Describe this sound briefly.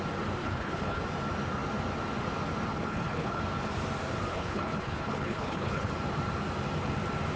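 De-icing truck running on the apron, its engine and pump driving a spray of de-icing fluid onto an Airbus A320's wing: a steady low drone with a constant high-pitched whine over it.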